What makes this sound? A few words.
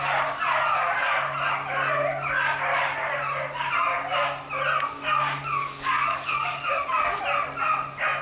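beagle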